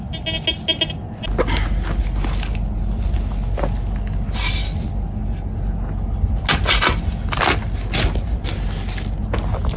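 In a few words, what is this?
metal detector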